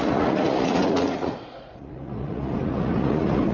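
Die-cast toy monster trucks rolling down an orange plastic Hot Wheels drag track: a steady rattling rumble over the track sections, with a few sharp clacks about a second in. The rumble drops away about one and a half seconds in and then builds again as trucks roll down once more.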